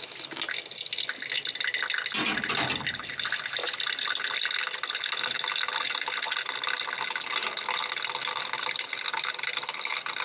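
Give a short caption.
Hot water poured from a kettle onto coffee grounds in a paper pour-over filter cone.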